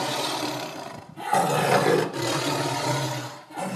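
A tiger roaring: a run of long, loud roars with short breaks between them, about one and a half seconds in and again near the end.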